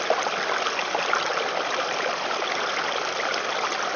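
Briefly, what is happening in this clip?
Mountain stream flowing: a steady rush of running water.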